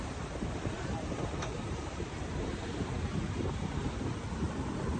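Wind buffeting a phone microphone on a moving motorcycle: steady, dense noise with the bike's road noise underneath.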